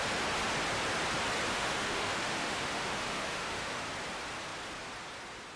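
Loud hiss of television static, cutting in after a split-second dropout and then fading out slowly over the last few seconds.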